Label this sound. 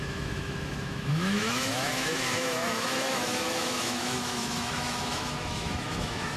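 snowmobile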